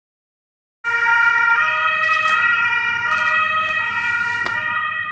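Ambulance siren passing, a two-tone siren stepping back and forth between two pitches. It cuts in abruptly about half a second in after total silence.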